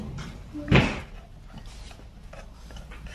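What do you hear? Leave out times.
Small clicks and knocks of plastic and metal parts being handled as the pistol grip of an airsoft AKS-74U replica is seated and its screw turned in with a long screwdriver.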